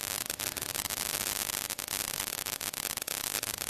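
Steady background hiss of the recording in a pause between spoken sentences, with faint scattered clicks.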